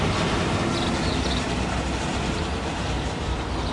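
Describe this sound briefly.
A steady mechanical rumble with a low hum, growing gradually louder.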